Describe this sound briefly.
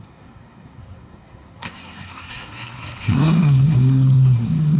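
Lamborghini Gallardo V10 starting through a straight, catless Fabspeed exhaust.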